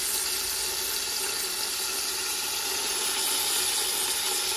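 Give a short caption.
Whole duck browning in butter in an Instant Pot's stainless steel inner pot on sauté mode, sizzling steadily.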